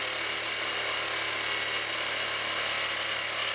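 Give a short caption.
Reciprocating saw running without a break, its Diablo carbide-tooth blade grinding through a hardened steel file: a loud, steady, harsh metal-on-metal rasp over the motor's constant hum.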